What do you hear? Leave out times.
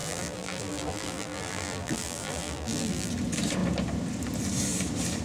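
Vinyl window film being rubbed down onto glass with a squeegee and its backing sheet being handled: irregular scraping, rubbing and rustling strokes.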